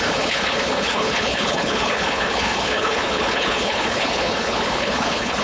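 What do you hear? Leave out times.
Farmall 1206 tractor's turbocharged six-cylinder diesel engine running steadily while pulling a hay rake.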